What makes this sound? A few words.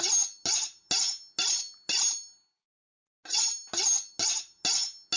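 clink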